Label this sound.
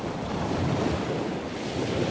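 ocean surf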